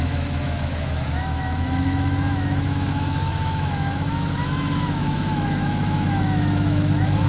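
Electric winch on a 4x4 whining as it hauls the vehicle forward through deep mud, its pitch wavering up and down with the load, over the steady low running of the vehicle's engine.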